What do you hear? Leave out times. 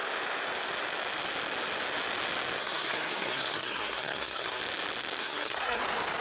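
Angara-1.2 rocket's first-stage RD-191 kerosene engine at liftoff.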